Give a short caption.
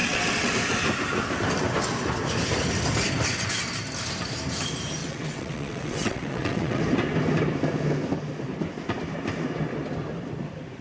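Peppercorn A1 steam locomotive No. 60163 Tornado, a three-cylinder Pacific, running past with its train of coaches.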